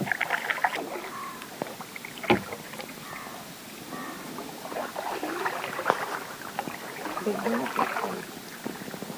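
Water splashing and lapping at the waterline of a moving canoe, close to the camera housing, in irregular bursts, with one sharp knock about two and a half seconds in.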